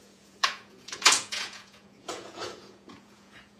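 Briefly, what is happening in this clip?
Carrom break shot: the striker cracks into the packed centre coins.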